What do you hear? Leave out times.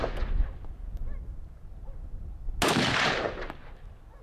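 Soviet SKS semi-automatic rifle firing 7.62x39 rounds.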